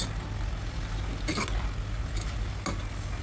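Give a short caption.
Metal spatula scraping and knocking against a wok as chopped vegetables are stirred without oil, over a low steady hum.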